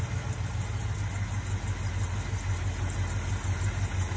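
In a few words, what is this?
truck engine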